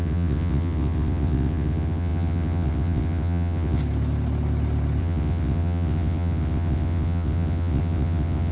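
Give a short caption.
Hyundai HW60 wheeled excavator's diesel engine idling steadily.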